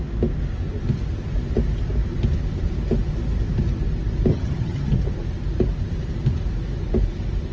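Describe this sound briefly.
Heavy rain falling on a car's roof and windshield, heard from inside the moving car: a steady low rumble of road and rain with many scattered sharp drop hits.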